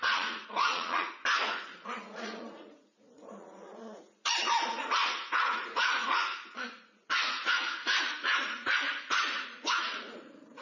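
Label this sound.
dog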